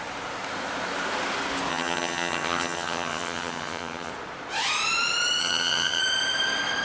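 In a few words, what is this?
emergency siren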